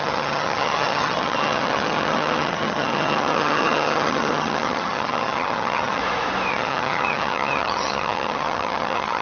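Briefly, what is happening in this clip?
Truck reversing alarm beeping steadily over a running truck engine.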